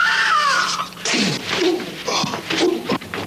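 A man's long, high, wavering yell for about a second and a half, then short grunts and knocks as two men scuffle.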